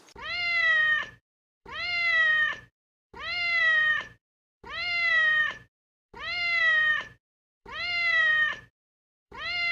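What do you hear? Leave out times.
A cat meowing.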